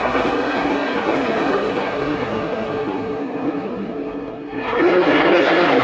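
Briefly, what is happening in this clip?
A pack of NASCAR Xfinity Series stock cars racing past at full throttle, their V8 engines making a loud layered drone that slowly drops in pitch and fades.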